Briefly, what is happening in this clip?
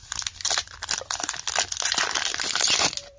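Foil wrapper of an O-Pee-Chee Coast to Coast hockey card pack being torn open and crinkled by hand.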